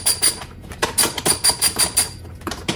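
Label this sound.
ratchet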